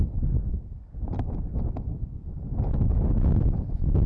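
Wind buffeting the microphone: a loud, gusty low rumble that dips briefly about a second in.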